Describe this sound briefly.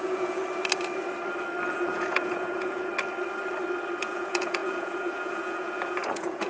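A steady, pitched drone with overtones from a moving vehicle, wavering slightly in pitch.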